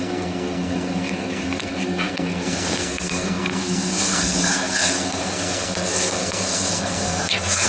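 Soft rustling and scattered light clicks and scratches of young chihuahua puppies moving about, over a steady low hum.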